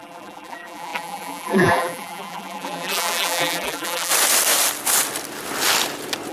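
A short sound falling steeply in pitch about one and a half seconds in, then several loud rushes of rustling and handling noise as a hand-held camera is moved through woodland brush.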